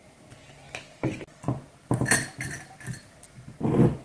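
Glass swing-top jars with wire clasps handled on a table: a series of light knocks and clinks of glass and metal clasp, the sharpest clinks about two seconds in and a heavier knock near the end.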